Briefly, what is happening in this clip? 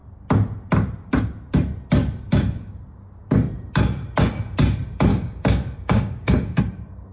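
Claw hammer nailing timber formwork beams.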